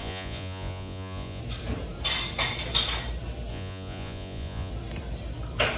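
Restaurant dishes and cutlery clinking and clattering, with a few sharp clatters about two to three seconds in and again near the end, over a steady low hum.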